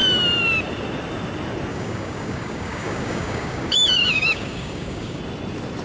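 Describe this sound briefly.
Eagle calling.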